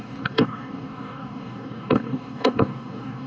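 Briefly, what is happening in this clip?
Computer mouse and keyboard clicks as text in a word processor is selected and copied.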